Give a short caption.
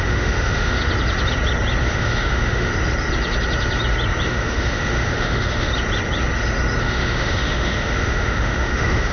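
Small pump motor of a handmade mini fuel pump running steadily while it fills a model tractor's tank through the hose.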